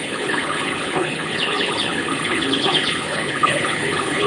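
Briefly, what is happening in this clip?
Steady rush of running water.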